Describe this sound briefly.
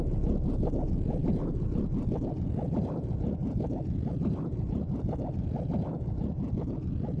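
Background soundtrack.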